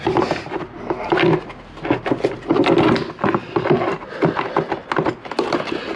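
Plastic motorcycle airbox being worked into place by hand: irregular knocks, clatters and scraping as it is pushed and wiggled against the frame and carburettor rubbers.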